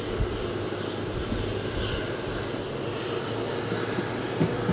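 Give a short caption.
Indian Railways ICF passenger train running on the track: a steady rumble of wheels on rail with a constant hum.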